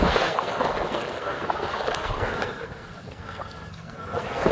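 Water sloshing and trickling around a small boat, with a few light knocks, as a shot teal is picked up out of the water.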